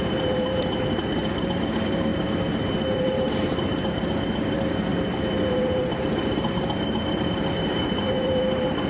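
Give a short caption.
Hastings diesel-electric multiple unit running into the station, its wheels and brakes squealing with a steady high-pitched tone over the rumble of the train.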